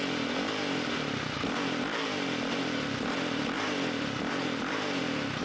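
Yamaha Raptor 700R ATV's single-cylinder four-stroke engine, breathing through a Monsterquad dual aftermarket exhaust, revved in quick throttle blips, close to two a second.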